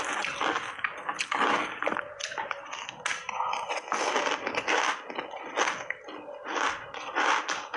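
Reshaped crushed ice soaked in matcha tea being bitten and chewed: a run of short crunches, roughly one a second, as the packed ice breaks up in the mouth.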